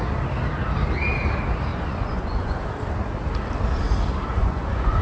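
A bird calling briefly, once about a second in and again near the end, over a steady low outdoor rumble.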